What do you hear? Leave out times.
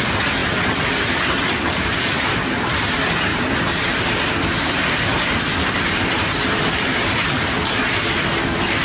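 Bobst SP 1080-E automatic platen die-cutting press running: a steady, loud machine clatter with a rapid, even clacking rhythm.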